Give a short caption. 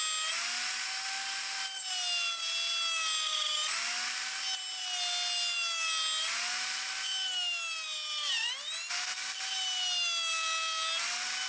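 Electric plunge router cutting pine.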